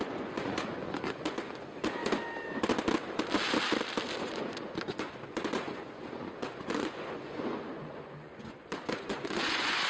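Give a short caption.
Fireworks display: rapid volleys of aerial shell bursts, many bangs in quick succession.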